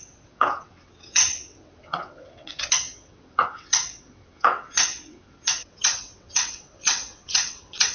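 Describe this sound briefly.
Kitchen knife slicing through food onto a wooden cutting board, one crisp knock per cut.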